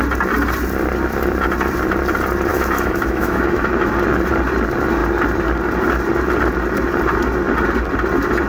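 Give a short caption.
Willys MB jeep's four-cylinder flathead engine running steadily under load as the jeep is driven up an off-road hill, with a constant noisy rush over it.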